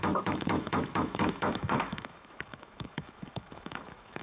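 Rapid hammering on wood, about four sharp knocks a second, stopping about two seconds in; faint scattered taps follow.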